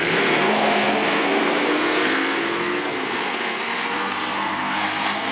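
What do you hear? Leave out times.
1994 Chevrolet Camaro engine idling.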